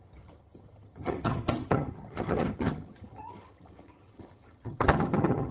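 Doors in an empty building banging and rattling: a run of knocks, then one loud bang with some ringing about five seconds in.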